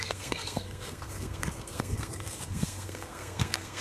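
Footsteps and rustling knocks from a handheld phone camera being carried while walking, with faint voices in the background.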